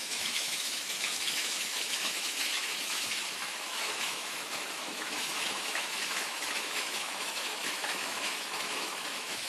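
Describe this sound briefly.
Monsoon rain falling steadily, a dense even hiss of rain on the ground and surfaces.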